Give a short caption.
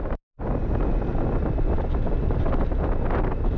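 Wind buffeting the microphone over the running engine and road noise of a Honda NC750X motorcycle's parallel-twin engine, riding at steady speed.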